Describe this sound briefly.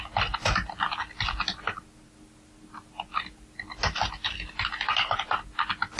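Typing on a computer keyboard.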